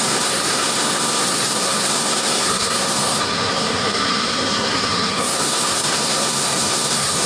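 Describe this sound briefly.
Paint spray rig at work: a steady motor hum from the air supply under the hiss of a hose-fed spray gun.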